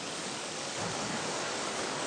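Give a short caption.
Heavy rain pouring down steadily.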